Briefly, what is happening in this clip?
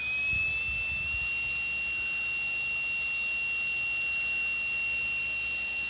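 Turnigy 3542 brushless RC airplane motor running with no propeller.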